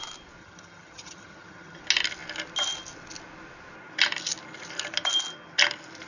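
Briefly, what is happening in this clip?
Coins fed one after another into a wooden self-sorting coin bank, running down its slanted ramp and dropping into small glass jars, each landing with a bright ringing clink.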